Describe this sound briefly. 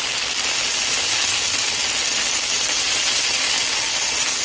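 Chicken pieces and yellow bell pepper strips sizzling in hot oil in a cast-iron skillet, the frying swelling louder at times.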